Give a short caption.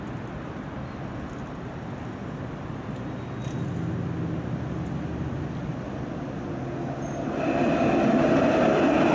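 Alstom Citadis 302 tram passing close by.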